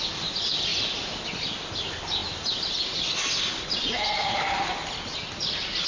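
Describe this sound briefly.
Sheep bleating in a large flock.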